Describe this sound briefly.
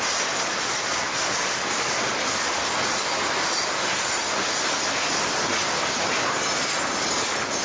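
A long freight train of railway tank wagons rolling past close by. The wheels make a steady rumble and rattle, with a run of quick clicks as the bogies pass.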